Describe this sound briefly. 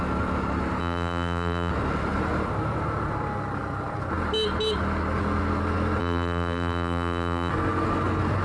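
Bajaj Pulsar NS125's single-cylinder engine running steadily while riding, heard from the bike. A horn beeps in quick short toots.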